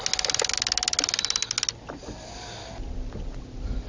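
Fishing reel's clicker ratcheting in a fast run of clicks that stops about two seconds in, with one sharp click near the end, as a musky runs with a live sucker bait on the line.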